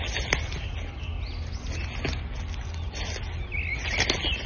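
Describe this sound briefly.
Footsteps crunching irregularly through dry fallen leaves.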